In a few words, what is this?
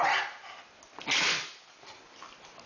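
dog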